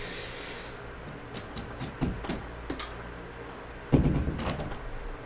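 A door being opened and closed: a run of sharp clicks like a latch or handle, then a heavier thump about three and a half seconds in and a second one just after.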